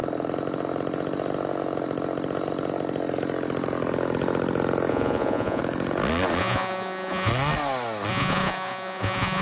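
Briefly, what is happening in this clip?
1985 Homelite Little Red XL two-stroke chainsaw idling.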